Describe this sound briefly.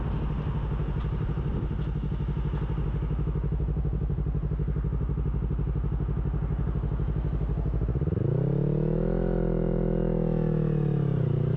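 Yamaha R25 parallel-twin engine running steadily under way.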